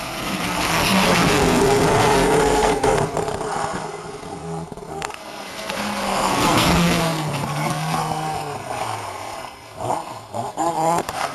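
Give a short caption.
Rally cars passing at speed one after another, each swelling up loud and fading away, about six in all. Their engines rev hard, the pitch climbing and dropping back with each gear change.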